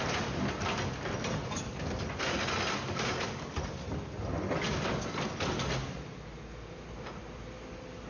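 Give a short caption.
Kobelco crawler excavator's diesel engine running steadily under load.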